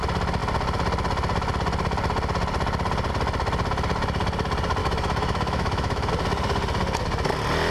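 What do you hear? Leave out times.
Motorcycle engine idling steadily with a fast, even pulse, heard up close from the bike itself.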